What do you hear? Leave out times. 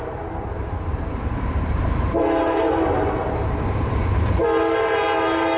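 Freight locomotive air horn sounding a chord as the train approaches: the tail of one blast.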